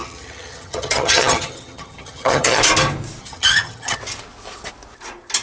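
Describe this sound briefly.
Irregular knocks, clicks and scrapes of tools and metal boiler parts being handled, with a dozen or so separate bumps and short sliding sounds and quieter gaps between them.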